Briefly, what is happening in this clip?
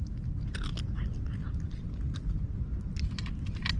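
A cat crunching dry kibble from a steel bowl, in irregular crisp crunches.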